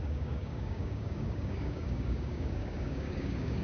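Steady low rumble of road traffic outdoors, with no single event standing out.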